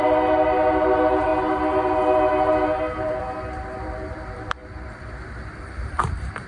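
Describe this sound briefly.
Train horn sounding two long steady blasts.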